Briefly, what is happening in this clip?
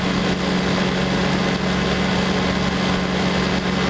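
Light aircraft engine running steadily in flight, mixed with wind rush on the onboard microphone.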